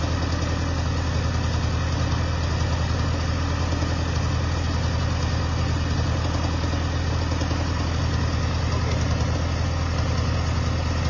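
Isuzu 4HK1 four-cylinder common-rail diesel engine running steadily at a raised idle of about 1,250 rpm.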